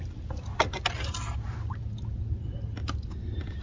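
Handling noise of a kayak and its paddle: a few light knocks and clicks, the sharpest about a second in, over a steady low rumble.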